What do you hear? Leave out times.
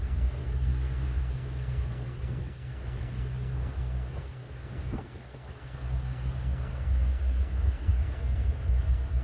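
Birchwood 22 river cruiser's engine running steadily at slow cruising speed, heard from inside the cabin as a low, even drone.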